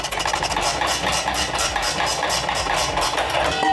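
Ratchet wrench clicking rapidly and evenly as it backs out the intercooler's mounting bolts. Near the end the metal rings out with a clink as the aluminium intercooler comes free.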